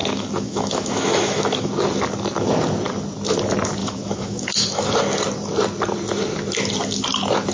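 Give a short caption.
Close-up sounds of eating rice and curry by hand: irregular wet chewing, biting and lip smacks, with fingers squishing and mixing rice on a steel plate.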